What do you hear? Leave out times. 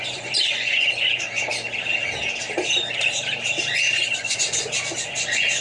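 Budgerigars chirping and chattering continuously, many short calls overlapping.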